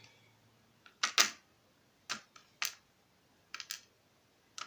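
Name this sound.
lock pins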